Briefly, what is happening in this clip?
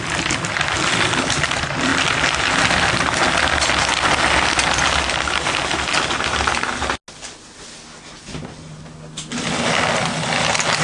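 Model J50 tank engine running on a model railway: the whirr of its small electric motor and the rattle of its wheels on the track.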